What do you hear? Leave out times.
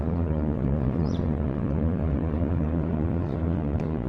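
Steady low rumble of open-air beach ambience.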